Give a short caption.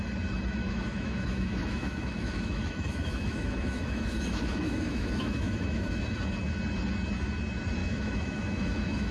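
Union Pacific freight train cars rolling steadily past, a continuous rumble of steel wheels on rail.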